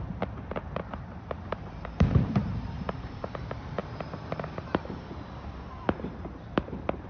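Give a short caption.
Aerial fireworks shells bursting.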